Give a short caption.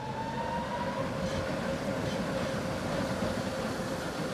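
Tatra tram passing.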